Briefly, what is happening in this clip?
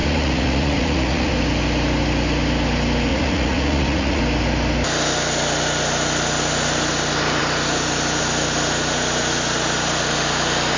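Wood-Mizer LT40 band sawmill running.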